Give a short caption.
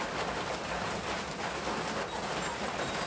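Steady rushing hiss of water.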